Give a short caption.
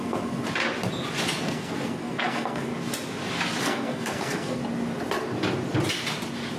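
Bakery dough being cut, weighed and worked by hand on a wooden bench: repeated knocks, thuds and clatters from the dough, knife and balance scale, over a steady low hum, with background voices.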